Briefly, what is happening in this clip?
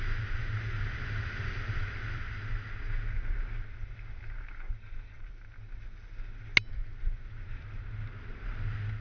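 Off-road motorcycle ridden fast along a bumpy forest trail: the engine runs and rises and falls with the throttle under heavy wind buffeting on the camera's microphone, with a few sharp knocks from the rough track.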